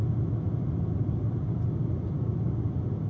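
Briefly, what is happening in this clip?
Steady low rumble of a Boeing 777-200 in flight, its engine and airflow noise heard inside the cabin beside the wing.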